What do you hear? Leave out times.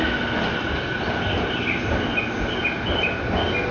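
Train running on the rails, heard from inside the vestibule by the door, as it slows into a station. A steady rumble runs throughout.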